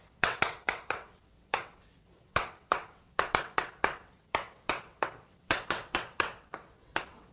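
A writing implement tapping on a writing surface as an equation is written out: irregular sharp taps, a few per second.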